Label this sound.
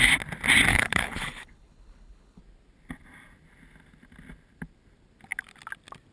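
water splashing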